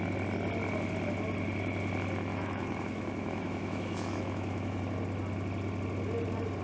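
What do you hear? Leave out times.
Sukhoi Su-26M's nine-cylinder radial engine running at low power while the aircraft taxis. It makes a steady, even drone with a constant high whine over it.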